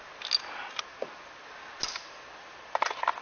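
Handgun being handled and holstered: one sharp click a little over one and a half seconds in, with a few lighter clicks and rustles near the end.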